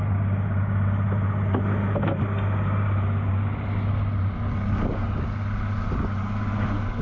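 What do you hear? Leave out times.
A boat's engine running steadily under way, a constant low drone mixed with wind and water noise, with a few light knocks over it.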